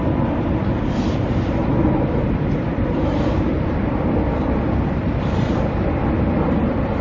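Car driving along at speed: steady road and engine rumble, with a few brief hissing swells about two seconds apart.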